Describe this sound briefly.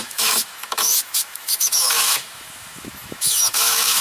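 Cordless drill driving into the wooden edge board of a roof, running in a series of short bursts.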